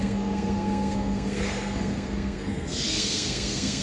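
Workshop background noise: a steady low hum, joined by a hiss about three seconds in.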